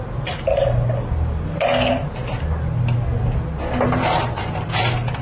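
Metal peso coins clinking and clattering in bursts as they are scooped out of a coin-pusher machine's payout tray, the loudest clatter a little past one and a half seconds in.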